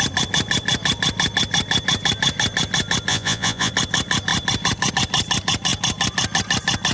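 A 2-inch pneumatic piercing tool (boring 'missile') driven by compressed air, hammering through the soil with a fast, even pounding of roughly seven or eight blows a second, and a steady high whine over it.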